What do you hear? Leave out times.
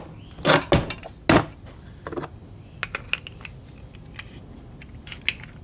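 Aluminium caps and the steel head of a split-head mallet clinking and knocking against a metal plate on a workbench as they are handled and test-fitted.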